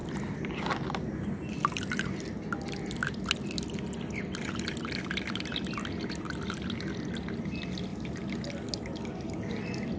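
Water dripping and splashing as a plastic toy animal is lifted out of a tub of soapy water, with a few light taps near the end.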